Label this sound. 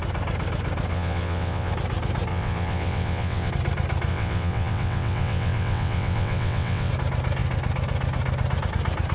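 tiller engine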